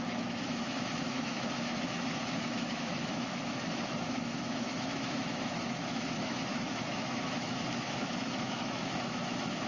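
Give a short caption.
John Deere 975 combine harvester running steadily while cutting and threshing spring barley: a continuous even engine and machinery hum with a steady low tone.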